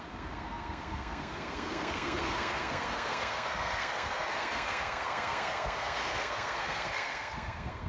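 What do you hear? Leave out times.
RER A double-deck electric train running past on the tracks below: a rumble of wheels on rail with a faint motor whine.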